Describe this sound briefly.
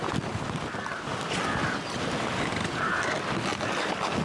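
Large banana leaves rustling and crackling as they are grabbed and pulled on the plant, with many short crackly strokes over a steady noisy background.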